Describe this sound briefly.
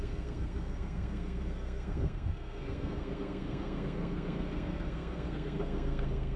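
Small four-cylinder off-road engine, that of a 1986 Suzuki Samurai, idling steadily close by with a constant low hum.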